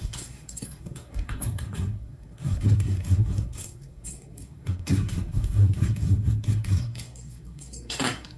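Serrated tracing wheel rolled firmly along pencil lines on folded drafting paper, a rasping run of fine ticks in three strokes of a second or two each, pressing the lines through to the paper's lower layer. A short paper rustle near the end.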